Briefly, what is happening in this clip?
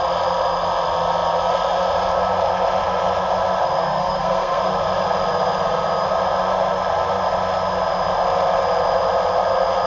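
Electric motors and propellers of a small camera drone, heard from its onboard camera as a loud, steady whirring buzz with several held tones.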